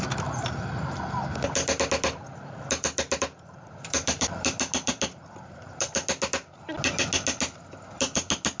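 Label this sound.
chisel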